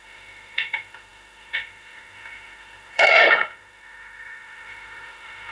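Kitchen cooking sounds at a clay pot: a few soft clicks as raw chicken pieces go in, then one loud metallic clang with brief ringing about two and a half seconds in, like a bowl or utensil being set down. A faint steady sizzle runs underneath.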